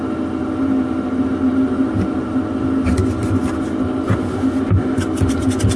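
Desoldering station's vacuum pump humming steadily while a thin wire is pushed into the desoldering gun's nozzle to clear a suspected blockage. From about halfway through there are light scraping clicks, and one sharp knock about four and a half seconds in as the gun is handled.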